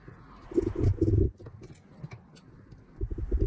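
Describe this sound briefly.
Small clicks and taps of a metal AK V3 airsoft gearbox shell and its parts being handled and pressed together.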